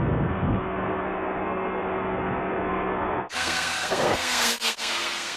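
Street traffic noise with a low engine hum, heard through a handheld camera's microphone. About two-thirds of the way through the sound changes abruptly to a brighter, hissier noise with a few faint steady tones.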